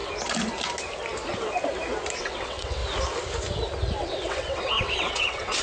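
Small birds chirping, with many short, quick calls, most of them in the second half. A couple of sharp clicks or knocks come about half a second in, and one more near the end.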